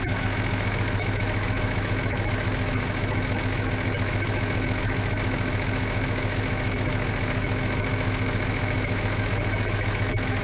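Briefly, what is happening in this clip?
Jeep Tornado 230 overhead-cam inline-six idling steadily and evenly, fitted with a new timing chain and gears.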